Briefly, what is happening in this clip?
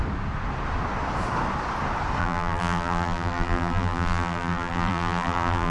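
Car driving through city streets: steady tyre and road noise over a low rumble.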